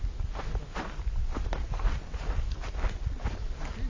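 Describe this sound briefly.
Footsteps of someone walking through grass.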